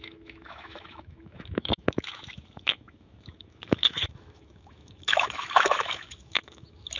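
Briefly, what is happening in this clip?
Hands sloshing and splashing in shallow muddy water, groping through the mud for freshwater snails, in irregular bursts with scattered short clicks.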